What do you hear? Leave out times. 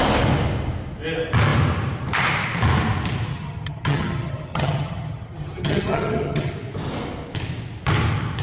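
Basketballs bouncing and thudding on a hardwood gym floor, repeated irregular thuds echoing in the large hall.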